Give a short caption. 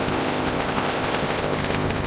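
Falcon 9 Block 5 first stage lifting off and climbing on its nine Merlin engines: a loud, steady rocket-exhaust rush.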